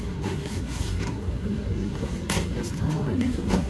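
Knife blade slitting the packing tape along the seam of a cardboard box, a scratchy scraping with a few sharp crackles, the loudest about two and a half seconds in. A steady low hum lies underneath.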